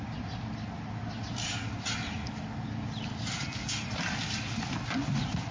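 Steady outdoor background noise with some rustling, then a few sharp knocks in the second half, from people moving about and the handheld camera being handled.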